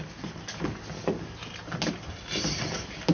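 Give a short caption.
Shuffling footsteps and light knocks on a stage floor, with the rustle and small clicks of handbags being picked up and slung over shoulders.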